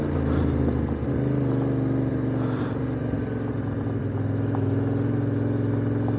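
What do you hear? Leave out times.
Yamaha Ténéré 700's parallel-twin engine running at steady low revs on a rough dirt track, its pitch easing down and up a little.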